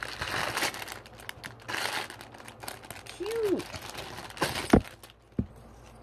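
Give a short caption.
Plastic packaging crinkling and rustling as a small mailer and a clear plastic bag are handled and opened.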